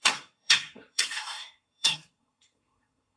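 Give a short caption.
Metal spoon clinking and scraping against a frying pan while stirring curry, in a dozen or so short, separate strokes with quiet gaps between.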